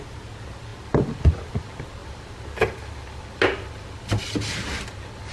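Scattered light knocks and clicks, about eight spread unevenly, from things being handled and set down on a kitchen counter.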